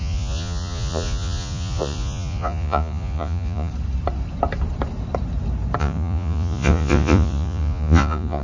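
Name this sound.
frying onions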